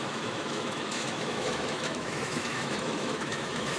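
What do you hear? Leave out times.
Vehicle driving on a rough dirt forest track, heard from inside the cab: a steady noise of tyres on dirt and gravel, with a few light rattles from the body.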